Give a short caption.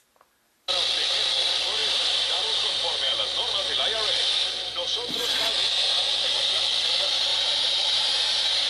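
Casio SY-4000 handheld TV's small speaker playing a broadcast soundtrack buried in loud, steady static hiss: reception is weak.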